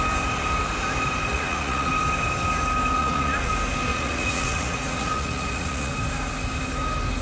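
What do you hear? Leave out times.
A machine running steadily with a high whine over a low rumble, fading slowly.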